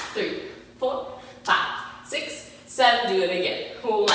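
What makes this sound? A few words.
hand clapping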